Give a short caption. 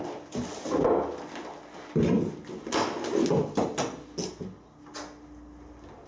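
Hand tools knocking and scraping on wooden floorboards and joists: about eight irregular knocks.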